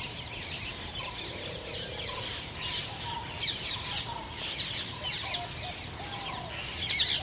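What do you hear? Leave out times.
Many small birds chirping and calling over a steady, high-pitched insect drone.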